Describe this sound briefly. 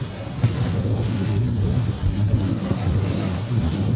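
Wind buffeting the microphone outdoors: a loud, steady low rumble.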